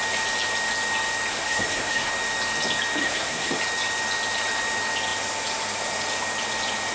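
Steady running and trickling water with scattered small splashes, typical of an aquarium's filtration or aeration, under a faint steady high whine.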